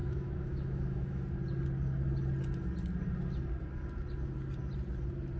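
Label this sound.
engine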